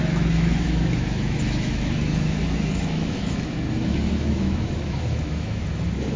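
Steady low rumble of a motor vehicle engine running nearby, with street background noise.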